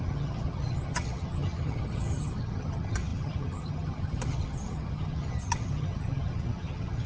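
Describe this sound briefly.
Knife whittling a thin wooden stick.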